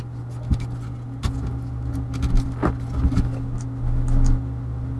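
Scattered light clicks and taps from hands handling a laptop's plastic base and motherboard during disassembly, the loudest nearly three seconds in, over a steady low hum.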